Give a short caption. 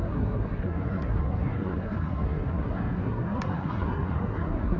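Steady low rumble of distant city traffic, with a few faint light clicks.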